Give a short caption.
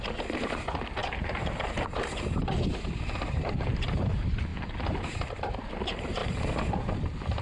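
Mountain bike ridden down rough dirt singletrack: tyres rolling over dirt and roots with frequent rattles and knocks from the bike, under steady wind rumble on the camera microphone.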